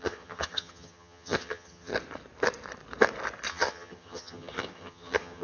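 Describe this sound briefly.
Close chewing and crunching of crispy pork rinds (khaep mu) eaten by hand with som tam.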